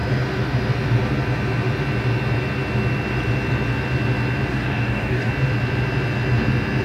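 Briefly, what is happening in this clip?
Steady low mechanical hum with a few faint steady whining tones above it, like an engine or machinery running.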